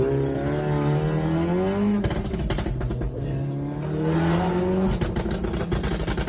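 Performance car accelerating hard: the engine note climbs twice and drops sharply at each gear change, with a crackle of exhaust pops after the first shift and a rapid run of pops and bangs near the end.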